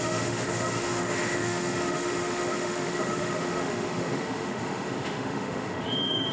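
Inside a standing Kotoden 1300 series electric train: steady hum of onboard equipment, with several steady tones that fade out about four seconds in. A broad hiss comes in just after the start.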